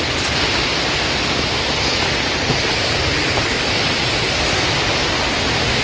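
Steady rushing of a fast-flowing mountain stream, an even hiss without breaks.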